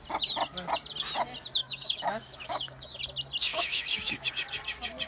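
Young chicks peeping over and over in quick, high chirps, mixed with a hen's short clucks.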